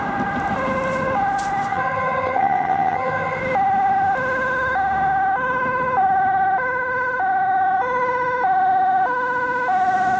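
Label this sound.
ambulance siren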